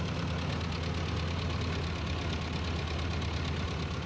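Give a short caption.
Ford 801 Powermaster's four-cylinder gasoline engine running steadily.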